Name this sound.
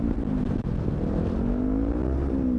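motorcycle engine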